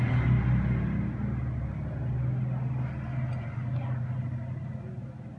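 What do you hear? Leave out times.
A motor vehicle passing by.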